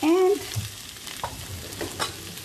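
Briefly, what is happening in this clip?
Boiled potato cubes sizzling in hot olive oil in a nonstick pan, stirred and turned with a silicone spatula that scrapes and taps the pan every so often.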